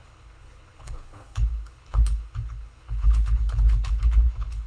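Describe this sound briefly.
Typing on a computer keyboard.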